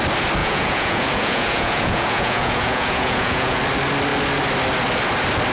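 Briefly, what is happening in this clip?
Heavy wind rush on the microphone of a moving two-stroke scooter, with the engine running steadily underneath.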